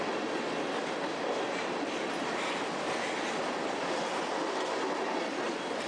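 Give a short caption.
Rail tank cars of a CSX freight train rolling past: a steady clatter of steel wheels on the rails, with faint thin wheel squeal coming and going.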